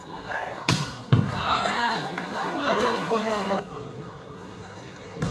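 Volleyball being struck by hand: a sharp slap about half a second in, a louder thud just after, and another hit near the end, over a crowd of spectators shouting and talking.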